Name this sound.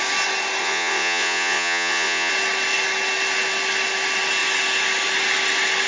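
hair dryer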